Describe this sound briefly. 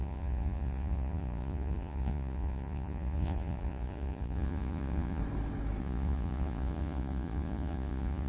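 Diesel engines of JCB 3DX backhoe loaders running with a steady low rumble.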